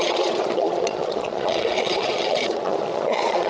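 Water sloshing and lapping against the hull of a small boat, a steady, uneven wash.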